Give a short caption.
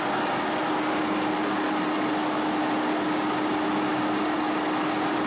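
CNC router's HSD spindle running at steady speed with a steady mid-pitched whine, its V-bit engraving lines into a wooden board, over a steady broad machine noise.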